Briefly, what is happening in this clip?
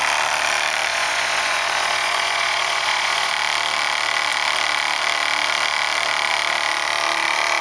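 Small model steam engine running on a steam test, with a steady hiss of steam over its low mechanical running.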